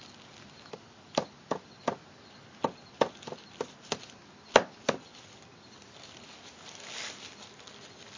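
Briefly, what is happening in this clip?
A white mallet tapping a power steering reservoir onto a GM 3800 power steering pump to seat it on its O-ring.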